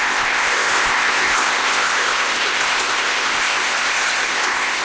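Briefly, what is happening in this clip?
Large audience applauding in a concert hall.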